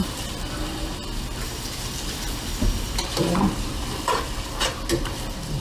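Cubed beef with bacon and onion sizzling in a pot, stirred with a big spoon that scrapes and knocks against the pot several times in the second half.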